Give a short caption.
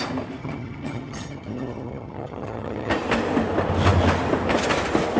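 A train running on track, its wheels clicking over the rail joints.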